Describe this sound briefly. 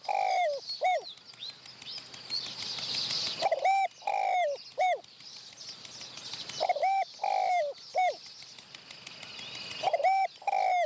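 Spotted doves cooing.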